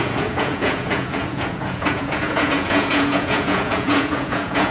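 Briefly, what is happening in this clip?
Supermarket background noise: a steady hum under frequent, irregular clatter and knocks.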